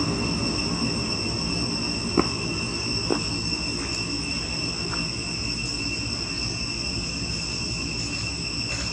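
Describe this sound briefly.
Steady high-pitched drone of insects, several constant pitches held unbroken.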